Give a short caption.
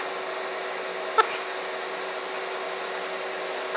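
A steady machine whir with a fixed-pitch hum under an even rushing noise, like a small electric motor running.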